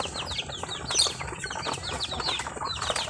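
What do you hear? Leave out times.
A flock of village chickens clucking and pecking at feed in a wooden trough, with wings flapping now and then.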